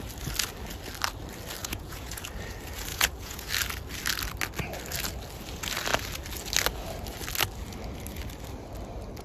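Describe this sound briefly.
Dry, papery birch bark being picked and torn off a trunk by hand.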